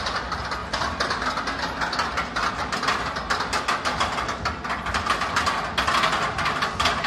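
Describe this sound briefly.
Rollercoaster cars being pulled up the lift hill, clacking rapidly and steadily along the track.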